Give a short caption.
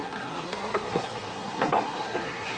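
Lakeside ambience.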